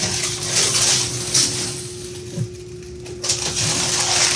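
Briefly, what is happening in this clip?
Scraping and rubbing as plywood cabinet parts are handled and fitted, in several stretches.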